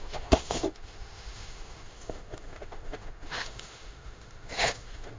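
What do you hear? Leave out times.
Close-miked eating sounds of a giant cream-filled snow-skin mochi (xuemeiniang): wet smacks, mouth clicks and the chewy skin tearing as it is bitten and chewed.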